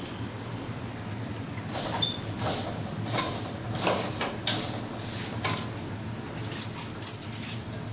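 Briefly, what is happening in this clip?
Medu vada deep-frying in a kadai of hot oil over a steady low kitchen hum, with repeated sharp metallic clinks and scrapes of a slotted spoon against the kadai and a steel colander as the vadas are lifted out.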